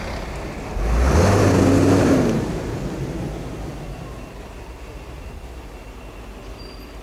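A motor vehicle passes close by, its engine rumble swelling to a peak about one and a half seconds in and then fading into a steady low hum of traffic.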